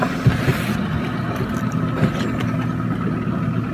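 Fishing boat's outboard motor running steadily at low trolling speed.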